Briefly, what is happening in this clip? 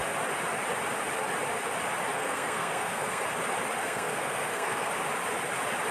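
Waterfall: white water cascading over rocks, a steady rushing noise.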